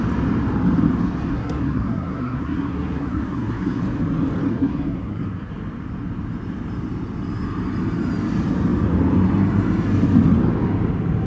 Filling station, Berwick-upon-Tweed, UK - A1 road noise by Lindisfarne filling station, Northumberland
Recorded on hand-held Tascam DR-05 from lay-by next to A1 road, sat in car with door open. Includes a few incident sounds from handling of the recording device.